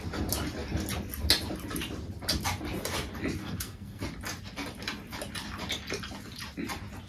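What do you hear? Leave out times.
A person eating a chicken leg piece in curry close to the microphone: biting and chewing with many small wet clicks and smacks.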